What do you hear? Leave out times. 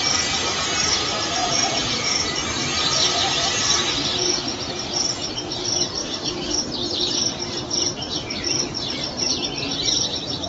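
Morning bird chorus of scattered chirps over a steady, rapidly pulsing high insect drone.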